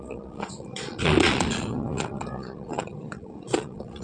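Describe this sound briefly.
Slate pencils being bitten and chewed: irregular sharp, gritty crunches one after another, with a faint steady hum underneath.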